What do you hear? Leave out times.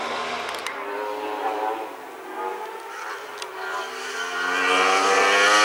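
Sports prototype race car's engine at full throttle on a hill climb, its pitch climbing and dropping again and again as it revs out and changes gear.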